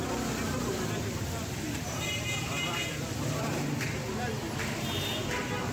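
Busy stall ambience: background voices and a steady traffic hum, with a few sharp metallic clanks of a metal spatula against a large iron frying pan in the second half.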